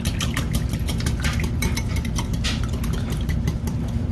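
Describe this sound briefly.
Wire whisk beating eggs in a ceramic bowl.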